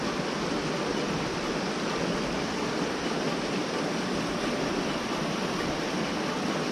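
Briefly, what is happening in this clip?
Steady rush of creek water pouring over shallow rock ledges and riffles.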